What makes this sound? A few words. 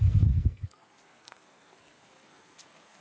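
wind noise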